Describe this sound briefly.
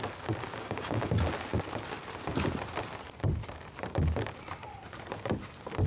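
Dead branches being dropped onto a woodpile: a string of separate sharp wooden knocks and cracks as the wood lands and knocks together, with rain falling throughout.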